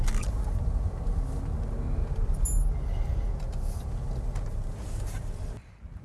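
Car driving, heard from inside the cabin: a steady low engine and road rumble, cut off abruptly just before the end.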